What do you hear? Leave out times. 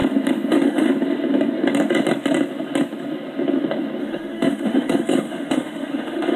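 Fireworks finale.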